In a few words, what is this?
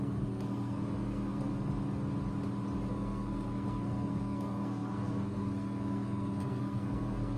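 hum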